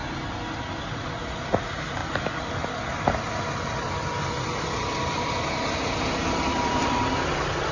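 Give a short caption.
A 2016 DAF XF460 tractor unit's PACCAR MX-13 six-cylinder diesel idling steadily.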